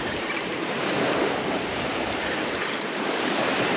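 Small Gulf surf breaking and washing up the sand at the shoreline: a steady hiss of moving water.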